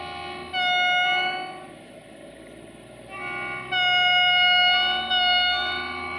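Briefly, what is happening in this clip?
Multi-tone air horn of diesel locomotive 64-1125-5.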